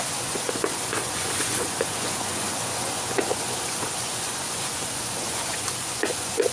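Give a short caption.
A wooden spoon knocking against a stainless steel camp pot as mashed potatoes are scraped out onto a skillet: scattered sharp knocks.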